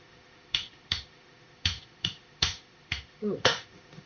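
A series of about seven sharp taps and clicks, roughly half a second apart, from art tools (a brayer and a squeeze bottle of acrylic paint) being handled against a gel printing plate and tabletop.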